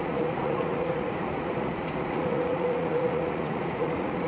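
Airbus A320 cabin noise while taxiing onto the runway with the engines at idle: a steady rush with a whine that fades in and out, and a few faint ticks.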